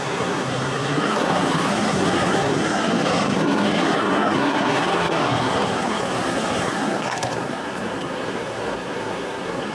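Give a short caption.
Mercedes-Benz S-Class sedan driving in and pulling up over cobblestones: engine running with tyre noise.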